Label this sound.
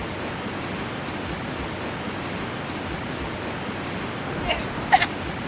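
ambient noise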